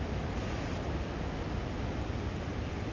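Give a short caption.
Steady roar of a large waterfall and churning water below it, an even rush without pauses or changes in loudness.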